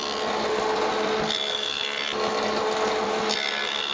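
Benchtop jointer running, its cutterhead taking a thin shaving cut along the glue edge of a wooden guitar body blank as the board is fed across, with a steady motor whine under the hiss of the cut.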